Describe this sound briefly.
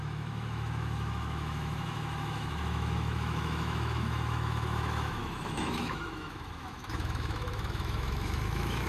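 Farm tractor's diesel engine running under load as the front-loader works the dirt.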